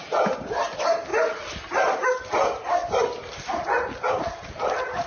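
A dog barking over and over, about two to three barks a second.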